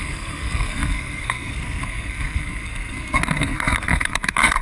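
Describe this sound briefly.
Motorcycle riding at speed, heard from a camera mounted on the bike: a steady rumble of engine and road under wind noise on the microphone.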